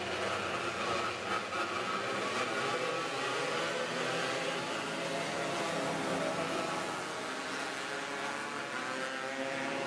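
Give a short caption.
A pack of winged sprint cars racing on a dirt oval, their V8 engines running hard together. The pitch rises and falls as cars pass and change speed.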